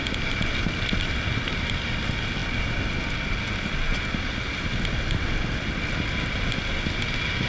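Mountain bike rolling downhill on asphalt: wind buffeting a handlebar-mounted action camera's microphone over a steady rumble of tyres on the road, with a few light clicks and rattles from the bike.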